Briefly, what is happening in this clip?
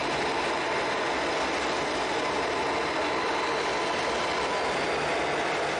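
Renfe Civia electric commuter train pulling out of an underground station.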